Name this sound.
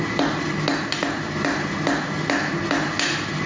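hammer and anvil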